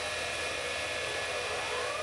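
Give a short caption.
Jet turbine engines of a jet-powered semi truck running with a loud, steady roar and whine while flames shoot from its exhausts.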